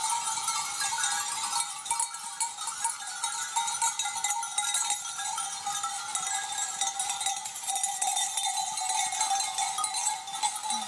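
Bells worn by a moving herd of goats jangling and clanking continuously, a dense chiming at several pitches at once.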